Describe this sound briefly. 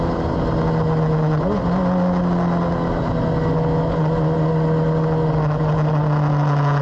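Formula 1000 race car's engine running at part throttle, heard onboard, its pitch sinking slowly, with wind and tyre noise underneath.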